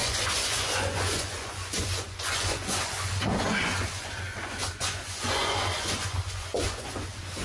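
Footsteps and a few soft knocks and thuds as a bull's head is carried in and set down on a table, the loudest knock about three seconds in, over a faint low hum.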